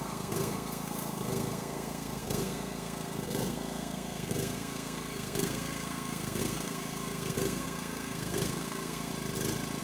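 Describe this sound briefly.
A small engine running steadily.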